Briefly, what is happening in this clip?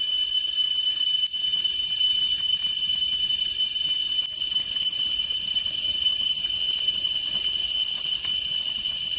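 Steady, high-pitched insect chorus droning without a break.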